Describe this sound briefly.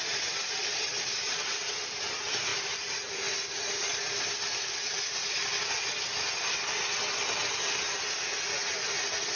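CNC gantry plasma cutter's torch arc cutting through metal plate: a loud, steady hiss with a constant mid-pitched tone running under it.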